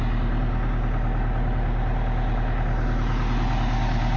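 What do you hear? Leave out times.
Heavy equipment, a skid-steer loader and a dump truck, with engines running steadily and a constant low hum.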